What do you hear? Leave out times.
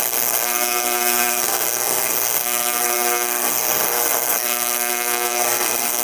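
Pulsed AC TIG welding arc on aluminium from a Sanjoe TIG200 AC/DC welder.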